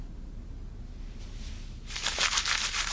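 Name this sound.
paper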